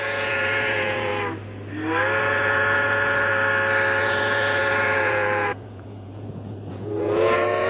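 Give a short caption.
Steam locomotive chime whistles blowing a series of blasts.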